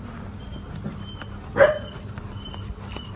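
Nursing puppies, with one short, loud puppy squeal about two seconds in. Faint small clicks and a few brief high chirps sound around it.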